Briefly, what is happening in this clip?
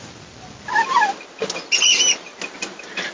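Small knocks and clicks of cosmetics being picked up and set down on a wooden dressing table.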